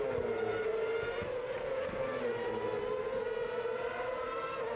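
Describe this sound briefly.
Several Formula One cars' 2.4-litre V8 engines running at high revs as they race, the whine rising and falling with throttle and gear changes.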